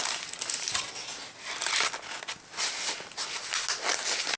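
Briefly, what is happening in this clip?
Wrapping paper around a sandwich crinkling and rustling as it is handled and packed into a box.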